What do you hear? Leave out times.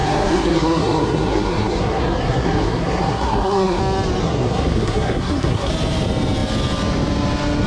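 Aprilia RS250's two-stroke V-twin engine at racing speed, its pitch climbing again and again as it accelerates through the gears, with short wavering drops as it shifts down.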